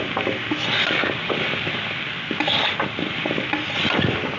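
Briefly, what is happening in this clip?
A spoon stirring fried khurma pieces in a bowl to coat them in sugar. It makes irregular scraping and clicking against the bowl as the pieces tumble, with a few louder knocks.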